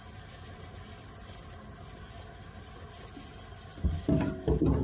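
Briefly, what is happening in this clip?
Low steady background noise.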